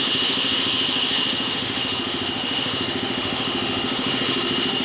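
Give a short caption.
Engine-driven band sawmill running steadily, with a constant high whine over the motor's drone.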